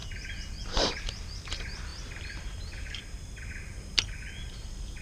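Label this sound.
animal call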